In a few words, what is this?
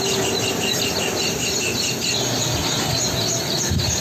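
chirping animal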